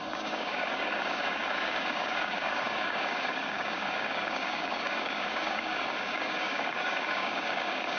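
Sea-Doo jet ski running flat out across the water: a steady, even rush of engine, spray and wind noise on the on-board camera, with a single knock at the very start.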